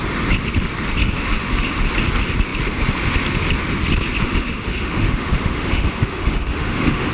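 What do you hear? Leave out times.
Wind buffeting the microphone in strong gusts at high speed, over a steady rough hiss of a plastic ice sled scraping along packed snow as it is towed behind a car.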